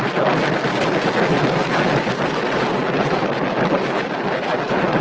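Strong wind buffeting a compact camera's microphone: a loud, steady rumbling rush that covers all other sound.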